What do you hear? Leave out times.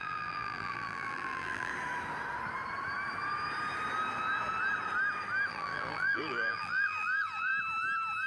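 Emergency vehicle sirens passing: a slow wail rising and falling.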